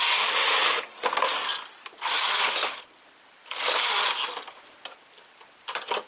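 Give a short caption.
Knitting machine carriage being slid back and forth across the needle bed, a rasping clatter of the needles on each pass.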